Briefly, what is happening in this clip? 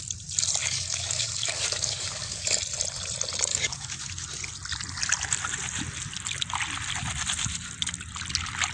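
Hands swishing and squeezing sliced onions in a steel bowl of water.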